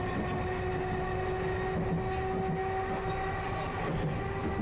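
Chikuho Electric Railroad 3000 series electric railcar running along the track at a steady speed, heard from inside the driver's cab: a constant rumble of wheels on rail with a steady drive whine held at an even pitch.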